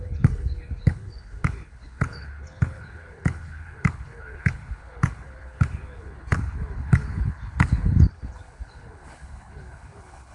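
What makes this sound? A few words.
volleyball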